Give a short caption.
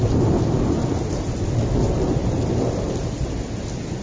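Thunder rolling over steady rain.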